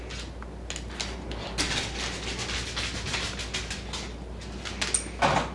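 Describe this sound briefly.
A dog scuffling on a hardwood floor as it mouths and drags a cloth.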